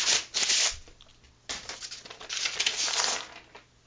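A vinyl LP being slid out of its cardboard jacket and paper inner sleeve, a papery rustling and sliding. There is a short rustle at the start, then a longer one from about one and a half seconds in.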